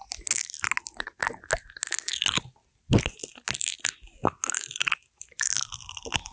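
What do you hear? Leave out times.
Close wet mouth sounds straight on the silicone ear of a binaural microphone: lip smacks, kisses and nibbling make irregular wet clicks and pops.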